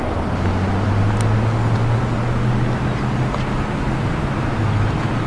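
2016 Chevrolet Corvette Stingray's 6.2-litre LT1 V8 idling with a steady, even low hum, heard from outside the car.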